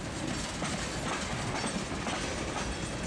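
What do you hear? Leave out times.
Tank cars and covered hoppers of a freight train rolling steadily past: continuous wheel and rail noise with a repeating clickety-clack of the wheels.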